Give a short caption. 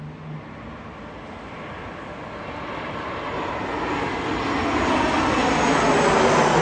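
Airplane passing low overhead.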